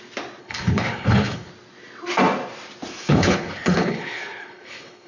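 A long loose wooden wall board knocking and bumping against wood paneling and the floor as it is shifted and stood on end, about six wooden knocks with the loudest near the middle.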